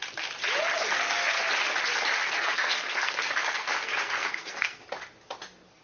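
Audience applauding: the clapping swells quickly, holds steady for several seconds, then thins out to a few scattered claps about five seconds in.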